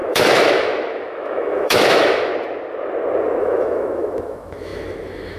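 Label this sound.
rifle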